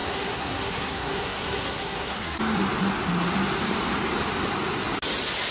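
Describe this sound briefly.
Steady rushing of water from small waterfall cascades in a rocky mountain stream.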